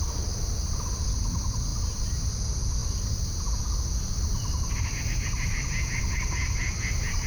沙坑農路, Hengshan Township - birds sound
birds sound, Morning in the mountains, Insects sound, Binaural recordings, Sony PCM D100+ Soundman OKM II